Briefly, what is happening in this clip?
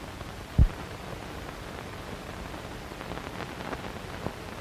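Steady hiss and crackle of an old film soundtrack, with three brief low thumps.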